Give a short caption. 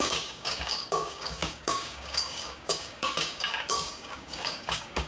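A long-handled metal spoon tossing spaghetti in a stainless steel mixing bowl: repeated clinks and scrapes against the bowl, which rings after each knock.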